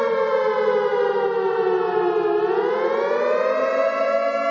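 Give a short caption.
A siren wailing.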